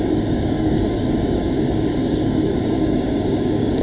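Steady background hiss with a faint low hum underneath: room tone and microphone noise, with no other event.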